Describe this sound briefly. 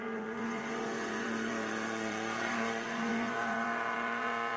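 A ute's engine held at high, fairly steady revs through a burnout, its rear tyres spinning and squealing on the pad. The revs dip and climb again a few times.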